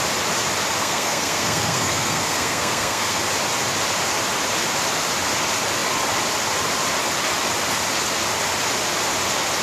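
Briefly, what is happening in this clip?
Heavy rain pouring steadily onto a paved yard and pots, a dense unbroken hiss.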